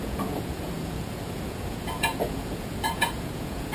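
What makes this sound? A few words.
racket string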